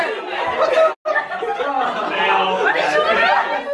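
Chatter of several people talking over one another, broken by a sudden brief gap about a second in.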